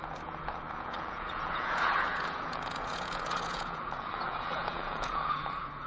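Steady engine hum and road noise of a car driving, with the rushing noise swelling briefly about one and a half seconds in and a few light clicks.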